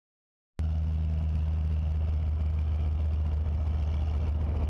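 Small single-engine propeller plane's engine running on a runway, heard as a steady drone with a strong low hum. It starts abruptly about a second in.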